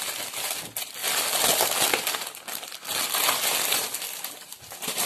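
Plastic shrink-wrap being torn and crumpled off a magazine: dense crackling and crinkling that thins out near the end.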